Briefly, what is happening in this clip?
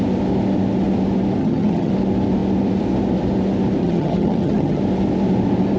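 Twin Mercury 450R supercharged V8 outboards on a boat running steadily at high speed, a constant drone over a rush of wind and water.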